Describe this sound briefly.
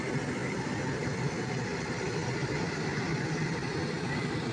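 Case 770 FX backhoe loader's diesel engine working hard under load as the machine climbs a muddy slope with a full bucket of mud.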